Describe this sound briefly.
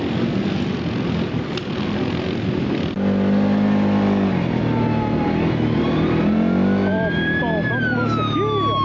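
CFMoto CForce ATV's single-cylinder engine under way on a rough dirt trail, its pitch rising and falling again and again with the throttle.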